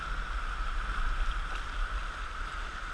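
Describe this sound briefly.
Steady rush of river rapids around a canoe, with a low rumble on the microphone.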